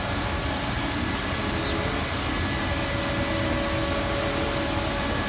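Truck-mounted street sweeper running as it drives with its brushes down: a loud, steady rushing noise from its engine and suction fan.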